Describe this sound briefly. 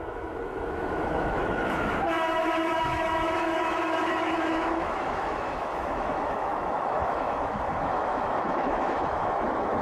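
Horn of a WCAM 3 electric locomotive: one short blast.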